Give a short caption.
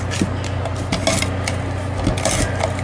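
Scattered light clicks and rustles of cardstock being handled and an adhesive applied to it by hand, over a faint steady hum.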